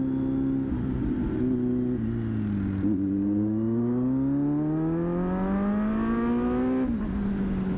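Kawasaki Z900's inline-four engine accelerating hard, heard from the rider's seat. The engine note dips about two and a half seconds in, then climbs steadily for about four seconds before falling sharply near the end.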